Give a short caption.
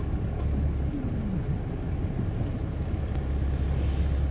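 Inside a 2007 MCI D4500CL coach.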